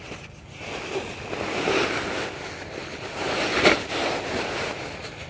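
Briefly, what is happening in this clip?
Nylon fabric of a Big Bagger leaf bag rustling and crinkling as it is gripped and moved by hand, uneven in loudness.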